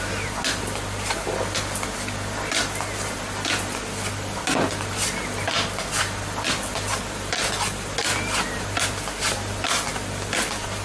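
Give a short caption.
Playing cards dropping one at a time onto a table, each landing with a light, sharp slap.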